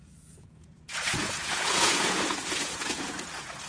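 Ice water splashing and sloshing as a man drops into a large plastic tub holding about 70 gallons of ice-cold water. The splash starts suddenly about a second in, is loudest a second later, then fades into sloshing and dripping.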